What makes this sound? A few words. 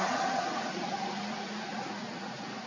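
ambient noise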